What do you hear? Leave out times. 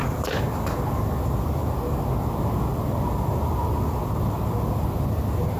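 Steady low rumble of outdoor background noise.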